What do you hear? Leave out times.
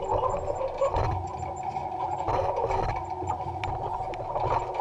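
Electric-powered Allis-Chalmers Model G tractor working a basket weeder: a steady mechanical hum with rattling and clicking from the implement.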